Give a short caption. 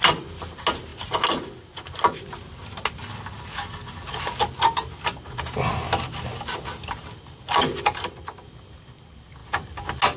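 Mercedes SLK 230 rear parking-brake shoes and their return springs being worked into place by gloved hands: irregular small clicks and knocks of the parts, with rubbing in between.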